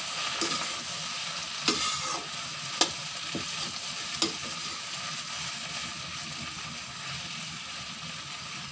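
Chopped okra frying in mustard oil in a kadhai, sizzling steadily while a metal spatula stirs it, with a few sharp clinks of the spatula against the pan in the first half.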